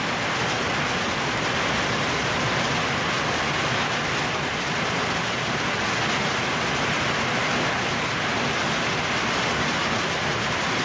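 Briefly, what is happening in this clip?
Heavy rain mixed with hail falling steadily, a dense even hiss.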